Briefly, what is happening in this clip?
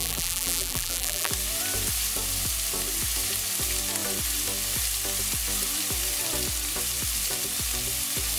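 Chopped onions frying and sizzling in oil in a nonstick pot, stirred with a spatula; later, cubed potato, carrot and kohlrabi sizzle and are stirred.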